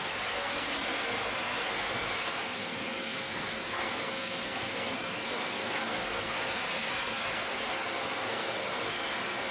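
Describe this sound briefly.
High-velocity dog grooming dryer (force blaster) running steadily, a rush of air with a steady high whine, blowing the dead undercoat out of a dog's coat.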